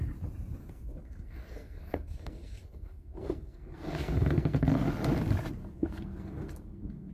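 Rustling and scraping of a handheld camera brushing against leather seat upholstery inside a car cabin. It is loudest in the middle, with a dull thump near the start and a few light clicks.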